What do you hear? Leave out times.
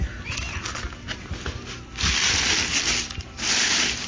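Thin plastic packaging wrap crinkling and rustling as it is pulled back inside a cardboard box.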